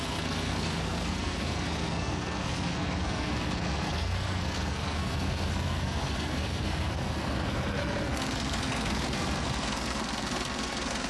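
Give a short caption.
Engine of a small Brookville industrial locomotive running steadily as it moves along narrow-gauge track.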